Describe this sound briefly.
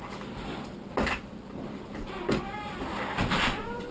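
A boy's silly vocal noises: a couple of clicks and faint, squeaky, meow-like glides.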